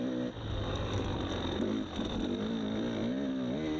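2018 Husqvarna TX300 two-stroke enduro bike engine being ridden, its pitch rising and falling again and again with the throttle. The revs drop briefly about half a second in and again near two seconds in.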